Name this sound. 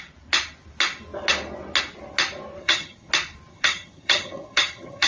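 metronome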